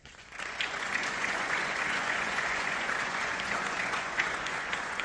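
An audience applauding, breaking out about half a second in and holding steady.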